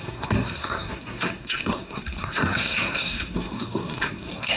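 A person chewing food close to the microphone, faint, with small wet mouth clicks and light crunches scattered throughout and one sharper click about half a second in.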